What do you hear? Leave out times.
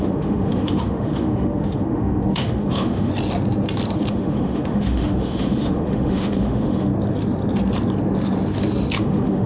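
A crispy breaded fried chicken drumstick being bitten and chewed close to the microphone, with irregular crunches of the coating. A steady low hum runs underneath.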